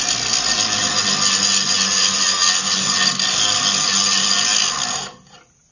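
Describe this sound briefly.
Hypertherm Powermax 1000 plasma cutter in gouge mode, gouging out welds on the steel truck frame.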